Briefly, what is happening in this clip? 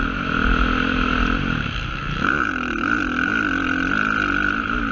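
Motocross dirt bike engine revving up and down through the gears as it is ridden hard, with wind rushing over the helmet-mounted camera.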